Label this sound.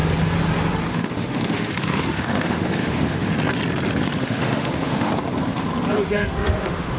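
bus engine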